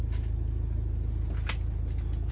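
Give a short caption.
Steady low rumble of a car heard from inside its cabin, with a few light clicks over it.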